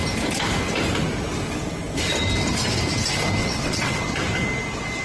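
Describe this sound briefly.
Automatic packaging-line machinery running: conveyors and mechanisms clatter with irregular clicks and knocks over a steady running noise and a faint steady high tone.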